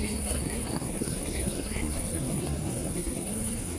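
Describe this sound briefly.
Crickets trilling steadily in one continuous high-pitched note over faint background noise.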